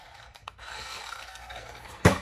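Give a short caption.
Plastic toys rubbing and scraping on a vinyl floor in short stretches.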